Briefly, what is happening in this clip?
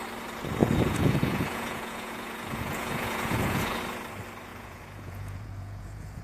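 Bobcat S175 skid-steer loader's diesel engine idling steadily, with a few short low rumbles on the microphone.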